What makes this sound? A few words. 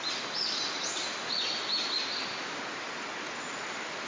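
bird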